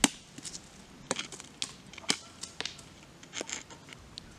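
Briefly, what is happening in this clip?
A limping walk through dry leaf litter and twigs.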